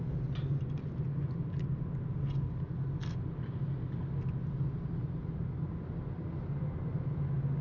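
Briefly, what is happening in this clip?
Steady low drone of road traffic.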